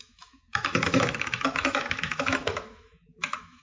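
Typing on a computer keyboard: a quick run of keystrokes starting about a second in and lasting about two seconds, then a few more keys near the end.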